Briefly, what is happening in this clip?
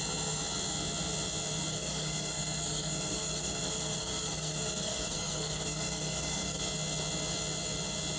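A small ultrasonic cleaner and a small liquid-circulation pump running together: a steady hum with several high steady tones over a hiss.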